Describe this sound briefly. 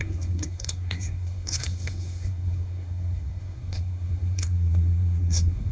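Razor blade scraping old glue residue off a metal rearview mirror mounting button, in short irregular strokes, to leave a clean surface for fresh glue. A low steady hum runs underneath.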